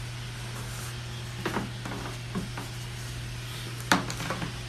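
A few short, soft knocks and scuffs, the loudest two near the end, over a steady low hum.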